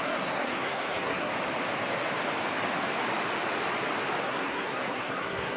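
Water rushing over a small stone-stepped waterfall and running down a rocky stream: a steady rush that eases slightly near the end.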